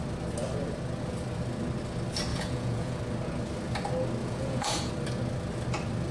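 A few small, sharp clicks and snaps from fingers handling wires and plastic connectors inside an opened tourniquet machine, the loudest about four and a half seconds in, over a steady low hum.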